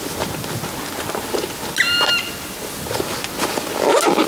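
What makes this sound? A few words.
zipper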